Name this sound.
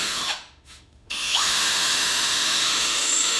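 power drill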